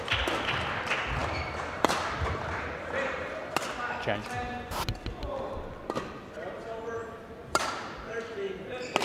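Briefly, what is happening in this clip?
Badminton rally.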